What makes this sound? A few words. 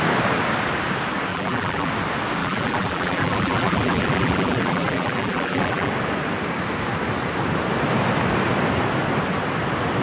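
boat wind noise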